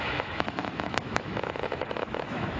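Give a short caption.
Aerial fireworks shells going off.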